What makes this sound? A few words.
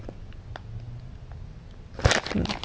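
plastic bag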